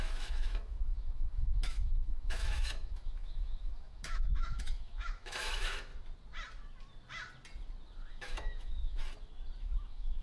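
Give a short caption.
Metal spatula scraping and clanking across a Blackstone steel griddle top, pushing leftover cooked ground beef into a tray: a string of short, sharp scrapes at an irregular pace, some with a brief ringing squeal.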